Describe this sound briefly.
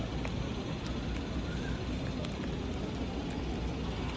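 Steady store ambience: a low rumble and hiss with a few faint clicks.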